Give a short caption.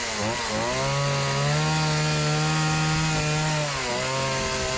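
Small two-stroke carving chainsaw running at high revs as its chain cuts into a wood slab, carving detail into a relief tree.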